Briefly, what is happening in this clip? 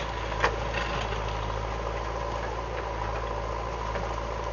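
JCB 3DX backhoe loader's diesel engine running steadily with a steady whine while the backhoe arm digs and swings, its note changing now and then, with a few sharp knocks along the way.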